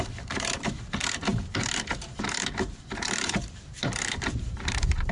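Socket ratchet clicking in repeated short bursts as it is swung back and forth, turning a 15 mm deep-wall socket on an extension to loosen the brake master cylinder's mounting nuts.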